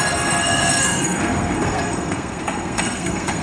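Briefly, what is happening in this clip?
Freight train of grain hopper and tank cars rolling past close by, its wheels rumbling and clacking over the rail joints.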